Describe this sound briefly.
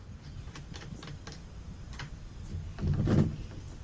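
Scattered light metal clicks and clinks of wrenches and bolt hardware being handled while an outrigger mount's bolts are snugged up, over a low rumble.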